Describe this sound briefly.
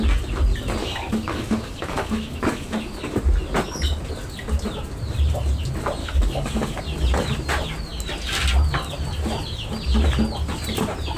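Chickens clucking and chicks peeping close by, over a steady background of dense crackles and clicks.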